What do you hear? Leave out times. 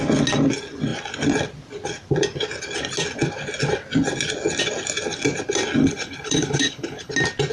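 Metal spoon stirring a thick glue-and-baking-powder slime in a glass bowl, clinking and scraping against the glass in quick irregular taps.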